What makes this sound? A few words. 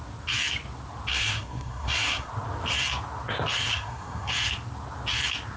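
facial device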